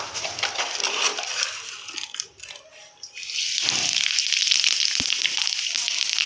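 Whole spice seeds frying in hot oil in a kadai for a tadka: a soft sizzle at first, then, about three seconds in, dense crackling and popping as the seeds spit in the oil.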